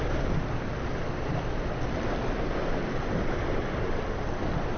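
Water sloshing and wind on the microphone aboard a small boat, with a low steady hum underneath.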